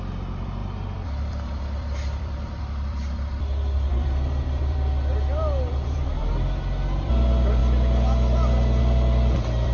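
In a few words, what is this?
dump truck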